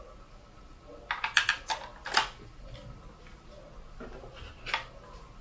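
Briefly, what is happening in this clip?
AA batteries being fitted into the plastic remote controller of a Holy Stone HS650 drone: irregular sharp clicks and clacks of the batteries and plastic casing being handled.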